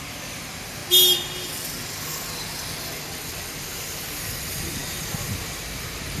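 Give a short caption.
Steady low outdoor background rumble, like distant traffic.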